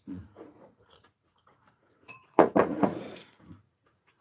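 Mealtime sounds at a table: soft chewing noises, then a sharp clink of tableware with a brief ring a little over two seconds in, followed at once by a louder noisy rush lasting about a second.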